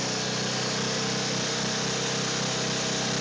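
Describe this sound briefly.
Riding lawn mower's small engine running steadily and loud as the mower drives through water, with water splashing and spraying around the front wheel.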